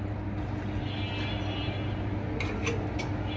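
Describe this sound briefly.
Water poured from a plastic measuring cup into a glass bowl of flour and sugar, over a steady low hum.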